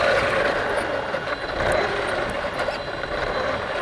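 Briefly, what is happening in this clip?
Vehicle noise with scattered short knocks.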